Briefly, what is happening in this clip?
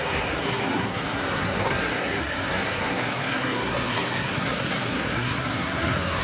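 Several small motor scooter engines running and revving as a group of scooters pulls away and rides off, their pitch rising and falling.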